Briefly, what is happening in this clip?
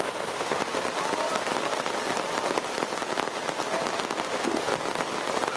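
Steady rain falling through tree foliage: an even hiss of many small drop hits.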